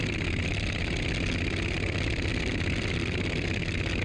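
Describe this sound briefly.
Verner Scarlett 5Si five-cylinder radial engine running steadily at high power with its propeller, through the takeoff roll and climb, with a broad rush of air over the microphone.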